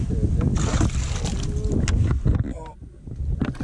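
Wind rumbling on the microphone with faint voices, then near the end a loud splash as a hooked northern pike thrashes at the water's surface beside the boat.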